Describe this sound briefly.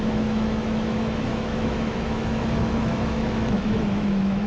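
Renault F4R 2.0-litre four-cylinder engine of a track-prepared Twingo RS, breathing through a decat exhaust, running hard at high revs, heard from inside the cabin over tyre and wind noise.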